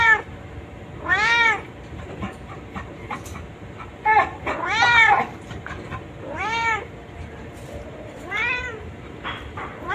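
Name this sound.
cat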